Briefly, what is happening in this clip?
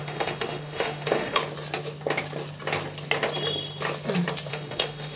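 Wooden spatula stirring and scraping thick tomato masala as it fries in an aluminium pressure-cooker pot: a light sizzle with frequent irregular knocks and scrapes of the spatula against the pot, over a steady low hum.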